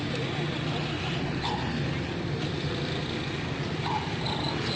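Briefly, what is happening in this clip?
Street ambience: a steady low hum of motorbike and road traffic, with people's voices talking in the background.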